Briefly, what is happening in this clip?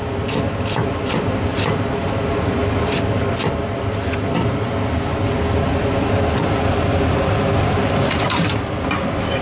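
Kitchen knife chopping thin slices on a plastic cutting board: clusters of quick, sharp taps with pauses between them, over a steady background hum.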